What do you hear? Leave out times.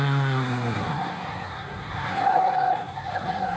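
2017 Ford F-150's 5.0-litre V8 doing a burnout: the rear tyres spin with a steady high squeal.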